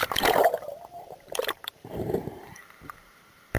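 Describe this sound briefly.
Pool water splashing, sloshing and gurgling around a camera that dips below the surface, with scattered sharp clicks and knocks.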